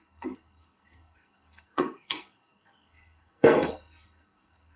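A ladle knocking and clinking against a wide aluminium cooking pan, a string of short knocks with the loudest two close together a little past halfway.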